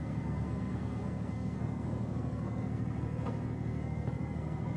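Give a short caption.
Inside a JR Shikoku 2700 series diesel railcar running at speed: the underfloor diesel engine's steady drone mixed with wheel and rail noise.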